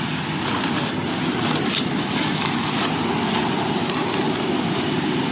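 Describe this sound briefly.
Steady low drone of a motor vehicle's engine, growing a little louder, with a few sharp clicks scattered through it.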